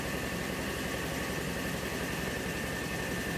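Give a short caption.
Mobile rice mill (huller and polisher) running steadily while milling paddy into white rice: a loud continuous machine drone.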